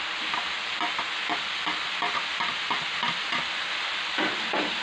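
Pork belly and shredded green papaya sizzling in a frying pan. A run of sharp taps, about three a second, comes over it for a couple of seconds, then two more near the end, as the last of the papaya goes into the pan.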